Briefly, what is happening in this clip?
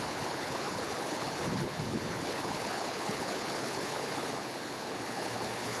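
Waterfall in spate: river water pouring over rocks in a steady, full rush.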